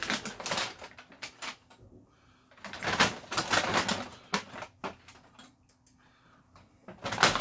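Hard plastic storage bins clattering and knocking together as they are shifted and pulled from a stack. The clatter comes in three bursts, the loudest near the end.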